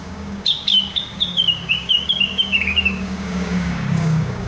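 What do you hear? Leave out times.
Caged cucak rengganis (a bulbul) singing: two runs of quick, clear whistled notes, each note sliding down in pitch, with a short pause between the runs. The first run steps lower as it goes.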